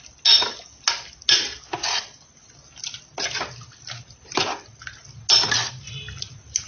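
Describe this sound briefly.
A spoon scraping and clinking against the sides of a pressure cooker pot as prawns and masala are stirred: irregular short knocks and scrapes, some sharper than others.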